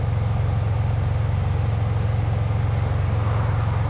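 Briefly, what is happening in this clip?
Highway traffic: a steady loud low rumble.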